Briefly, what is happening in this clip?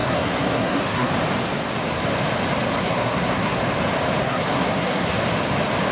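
Rain-swollen waterfall in flood: a steady, dense roar of rushing, falling water.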